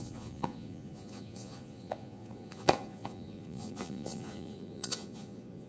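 A hand kneading flour-and-water ruti dough in a plastic bowl: soft working sounds with scattered light knocks against the bowl, the sharpest about two and a half seconds in.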